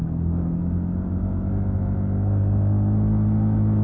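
Motorcycle engine running steadily, its note rising slightly about one and a half seconds in.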